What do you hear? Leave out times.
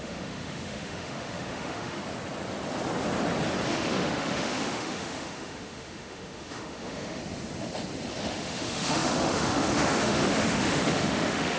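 Ocean surf.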